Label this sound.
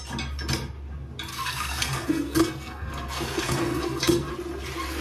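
water tap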